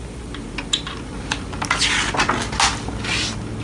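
Pages of a hardcover picture book being handled and turned: a series of light clicks and taps with a few short paper rustles.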